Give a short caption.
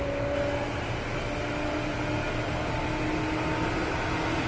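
Seibu 2000 series electric train heard from inside the car.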